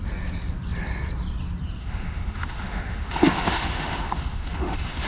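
A large hooked fish thrashing at the surface close to the bank, with one loud splash about three and a half seconds in, over a steady low rumble.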